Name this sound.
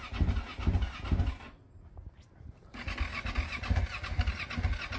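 motorcycle engine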